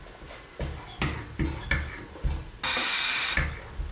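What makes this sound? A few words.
diesel injector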